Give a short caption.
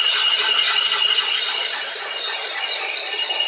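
Van Norman 777S boring bar running, its cutter boring out a cylinder of a cast-iron 454 big-block Chevy block under automatic feed, with a steady grinding rattle of the cut.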